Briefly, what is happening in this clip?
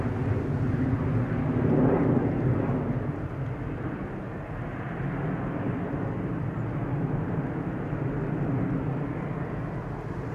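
Four-engined Douglas DC-8 jet engines running at high power.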